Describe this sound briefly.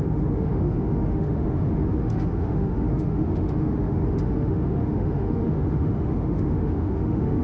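Steady, loud cabin noise of an Airbus A220-300 airliner in flight: the low, even rush of airflow and its Pratt & Whitney PW1500G geared turbofan engines heard from a window seat.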